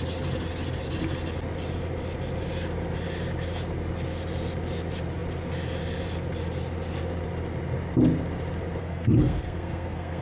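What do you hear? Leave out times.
Hand-held 3M abrasive pad steadily rubbed over an original Lambretta TV175 brake disc, scrubbing off surface rust.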